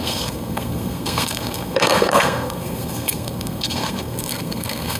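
Scissors trimming plastic bubble wrap glued to a paper craft, with faint crinkling of the wrap as it is handled. There are two louder crinkles about two seconds in and a sharp click near the end.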